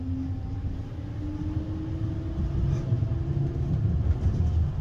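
Ride inside a moving electric tram: a steady low rumble of the wheels on the rails, with the traction motors' whine rising slowly in pitch over the first three or four seconds as the tram gathers speed.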